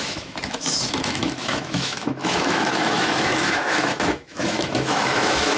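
Clear plastic blister tray rubbing and crinkling against the cardboard as it is slid out of its box, in a few stretches with short breaks.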